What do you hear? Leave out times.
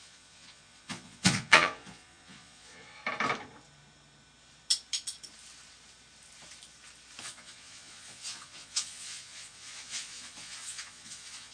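A few knocks.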